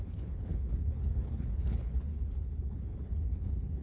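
Low, steady rumble of a log truck driving away along a dusty gravel road, mixed with wind buffeting a phone microphone, heard through video played back over a video call.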